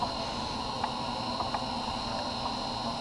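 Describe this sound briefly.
Steady background hum and hiss with a thin, high, unchanging whine, broken by a few faint ticks and taps.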